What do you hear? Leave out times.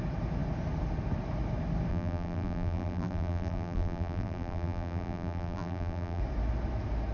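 Steady low rumble of room background noise.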